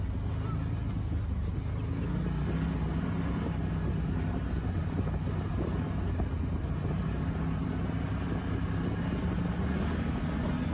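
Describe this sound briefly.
ATV engine running steadily under way, its pitch shifting a little now and then, with wind buffeting the microphone.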